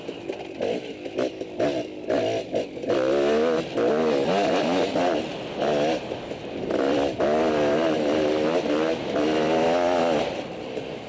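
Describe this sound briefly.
Motocross dirt bike engine heard from the rider's helmet. It revs up and falls back again and again as the rider accelerates, shifts and rolls off the throttle, with short drops in level when the throttle is closed for corners.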